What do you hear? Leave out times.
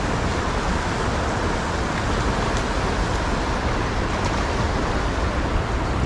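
River rapids rushing over rocks, a steady, unbroken wash of water noise, with wind buffeting the microphone.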